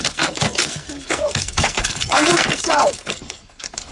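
Smallmouth bass flopping on the floor of a fishing boat: a quick, irregular run of slaps and knocks, with voices exclaiming between them.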